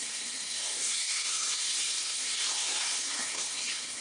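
Water poured into a hot kadai of frying masala, potatoes and taro, hissing and sizzling as it hits the pan. The hiss swells about a second in and dies down near the end, where a few spatula knocks follow.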